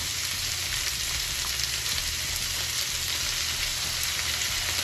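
Green pepper, onion and ginger sizzling in oil in a wok as they are stir-fried, with small crackles, while dark soy sauce is spooned in and stirred through.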